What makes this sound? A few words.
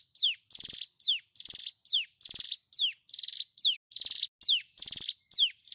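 prinia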